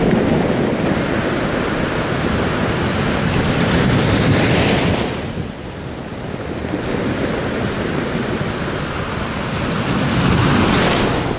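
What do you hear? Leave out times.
Small sea waves breaking and washing up a sandy beach.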